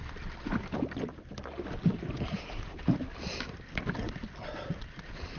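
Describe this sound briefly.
Sea water slapping and gurgling irregularly against the hull of a drifting jet ski, with the handling noise of a fishing reel being wound in.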